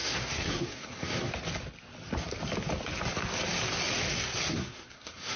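Paper gift bag and tissue paper rustling and crinkling as a hand digs through the bag, with a few sharper crackles.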